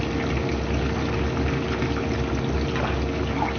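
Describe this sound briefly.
Whole fish frying in hot oil in a pan: a steady bubbling sizzle with occasional small pops. A steady low hum runs underneath.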